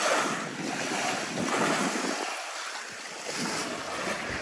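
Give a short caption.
Small lake waves washing against a pebbly shore in uneven swells, with wind rumbling on the microphone.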